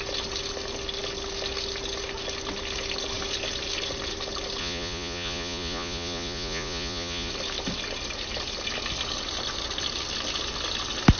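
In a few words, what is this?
frying oil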